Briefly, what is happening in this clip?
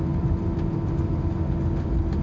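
Cabin noise of an Airbus A319 rolling out on the runway after touchdown, ground spoilers up: a loud, steady rumble of wheels and engines with a steady hum through it.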